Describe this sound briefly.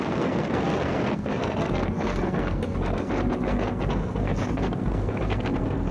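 Wind buffeting the microphone of a handlebar-mounted camera on a road bike at about 37 km/h: a loud, steady rush.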